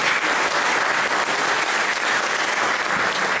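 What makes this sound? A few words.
applause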